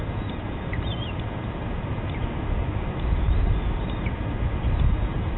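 Outdoor nest-cam ambience: a steady hiss with low rumble that swells about halfway through, and a few faint, short, high bird chirps.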